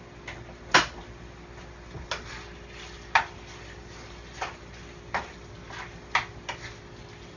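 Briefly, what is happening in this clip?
Wooden spoon stirring diced chicken in a nonstick skillet, with scattered knocks and scrapes against the pan, over a faint steady hum.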